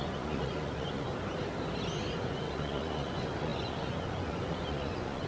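Steady outdoor background noise, a low even rumble, with faint high chirps here and there.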